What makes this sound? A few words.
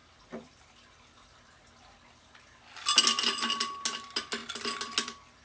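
glass blender jar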